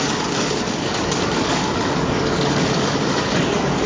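Steady rumble and hum of Shinkansen trains standing at the platform, with no distinct clicks or changes.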